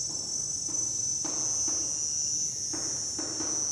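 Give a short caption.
Chalk scratching and tapping on a chalkboard in short, irregular strokes as a line of script is written. Under it runs a steady, high-pitched insect drone.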